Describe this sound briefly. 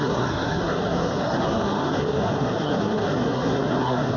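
Bus engine running steadily under way, heard from inside the cabin, with road noise.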